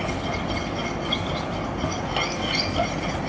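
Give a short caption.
A teaspoon stirring matcha in a small ceramic cup, with light clinks of the spoon against the cup.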